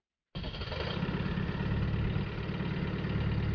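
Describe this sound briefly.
Land Rover Discovery 1's engine running steadily as the vehicle is driven slowly.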